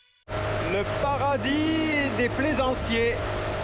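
A small boat's outboard motor running steadily, starting abruptly about half a second in, with a person's voice over it.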